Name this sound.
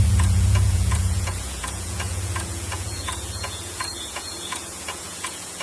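clock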